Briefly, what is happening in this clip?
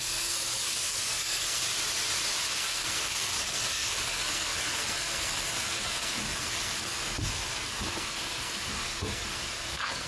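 Cold milk poured into a hot cast-iron skillet of browned sausage and flour, sizzling loudly the moment it hits the pan, the hiss easing off slowly as the gravy base heats.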